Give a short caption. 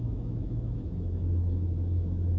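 A steady low hum with no speech over it.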